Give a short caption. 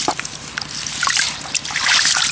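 Raw rice being washed by hand in a large aluminium basin of water: hands scooping, rubbing and squeezing the wet grains.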